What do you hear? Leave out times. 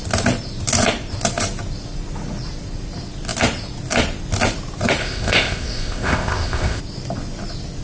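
Kitchen knife slicing small green bird's eye chilies on a plastic cutting board: sharp taps of the blade striking the board, coming irregularly in short runs with pauses between.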